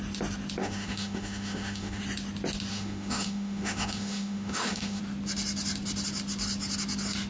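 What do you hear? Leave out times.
Pen writing by hand on a paper sticky note.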